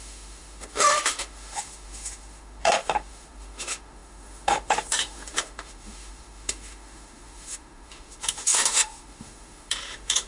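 Metal parts of an Optimus 99 camping stove clinking and clanking as they are handled, in several short separate bursts.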